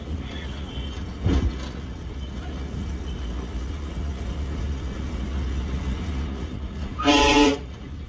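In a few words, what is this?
bus horn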